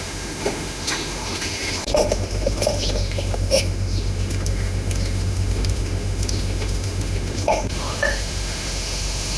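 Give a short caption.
Steel dishes and plates clinking as they are washed by hand.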